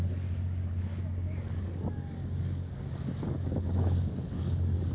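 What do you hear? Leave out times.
Speedboat underway at cruising speed: its engines give a steady low drone, with wind buffeting the microphone and water rushing past the hull.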